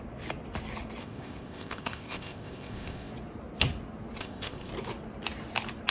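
Yu-Gi-Oh trading cards being flipped through by hand, making faint soft slides and clicks of card against card, with one sharper click about three and a half seconds in.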